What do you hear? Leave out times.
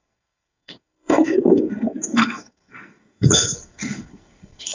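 Scattered noises from unmuted participant microphones on a video call.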